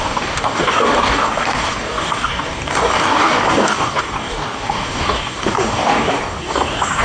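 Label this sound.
kayak paddle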